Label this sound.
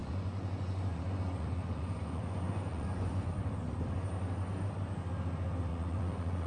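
excavator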